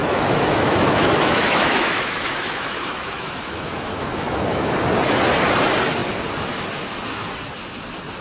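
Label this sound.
waves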